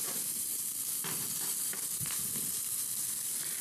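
An egg sizzling as it fries in a nonstick skillet with no oil, with a few faint clicks along the way.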